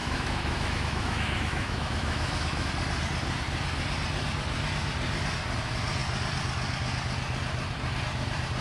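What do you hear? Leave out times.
First-generation Cummins 5.9-litre inline-six diesel in a 1976 Ford highboy, running steadily on a cold start, its first in ten years.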